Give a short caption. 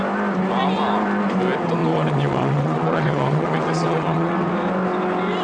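Honda Integra Type R (DC2) four-cylinder engine, breathing through a 5ZIGEN exhaust manifold and Fujitsubo muffler, heard from inside the cabin at full rally pace: the revs climb and drop again and again as the driver accelerates, lifts and changes gear.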